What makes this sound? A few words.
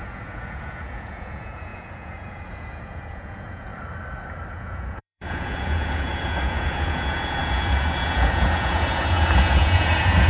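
tram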